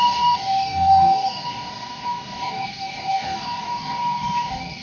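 Ambulance siren sounding a two-tone hi-lo wail, the high and low notes alternating about once a second. It becomes fainter about one and a half seconds in as the ambulance drives away.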